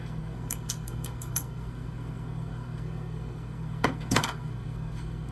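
Small metal parts and tools clinking as they are handled during a trolling motor teardown: a quick run of light clicks about a second in, then a louder clatter around four seconds in.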